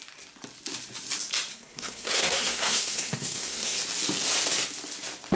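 Clear plastic shrink-wrap crinkling and rustling as it is peeled off a cardboard board-game box, loudest in the middle, with a sharp knock near the end.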